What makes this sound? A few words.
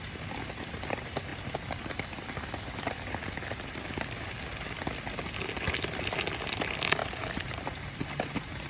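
coffee sachet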